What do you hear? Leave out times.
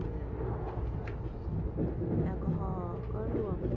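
Steady low running rumble inside the passenger car of a Sapsan high-speed electric train in motion, with faint voices in the carriage.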